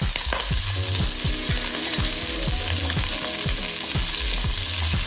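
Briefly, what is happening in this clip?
Bone-in, skin-on chicken thighs sizzling steadily in hot oil in a pot, searing skin-side down to crisp the skin.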